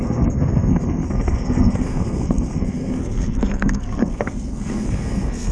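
Wind buffeting the microphone of a handlebar-mounted camera on a cyclocross bike moving at speed, with the bike rattling. A few sharp knocks come about three and a half to four and a half seconds in as it rolls off pavement onto rough, snowy grass and dirt.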